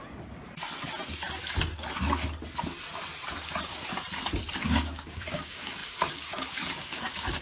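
Water running from a bathroom sink faucet into the basin, a steady rushing splash that starts about half a second in, while a dog drinks from the stream at the tap.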